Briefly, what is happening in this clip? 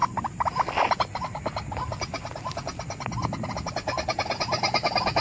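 White-breasted waterhen (ruak-ruak) calling.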